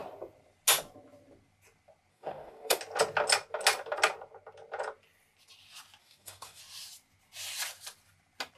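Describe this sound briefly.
Printed card stock being handled and trimmed on a lever-arm guillotine paper cutter: scattered clicks and taps as sheets are squared against the fence.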